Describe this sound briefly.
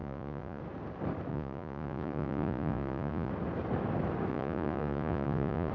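Diesel multiple unit railcar accelerating from rest, its underfloor diesel engines and running gear giving a steady rumble.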